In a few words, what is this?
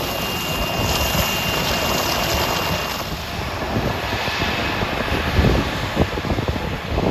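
jet engine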